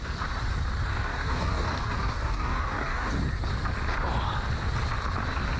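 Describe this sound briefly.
Mountain bike descending a damp dirt trail: steady rush of wind buffeting the microphone, with the rolling noise of the tyres on tacky dirt.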